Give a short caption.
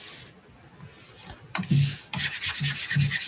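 Stylus on a pen tablet.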